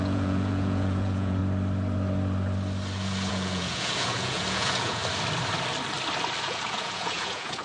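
Tohatsu 9.8 hp two-stroke outboard running steadily under way, heard from aboard the dinghy. After a cut about three seconds in, prop wash and churning water take over as the boat comes alongside, fading toward the end as the engine stalls on going into neutral.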